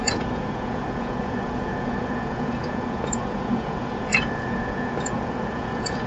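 Steady equipment hum and hiss with a thin, constant high whine, broken by about five brief, faint clicks spread through it.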